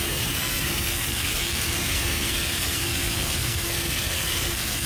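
Steady, even outdoor hiss with a faint steady hum underneath.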